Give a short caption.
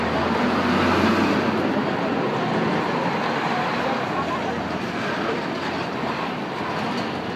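Busy street ambience: many people talking at once over traffic.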